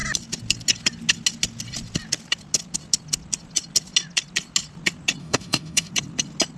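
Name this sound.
hoe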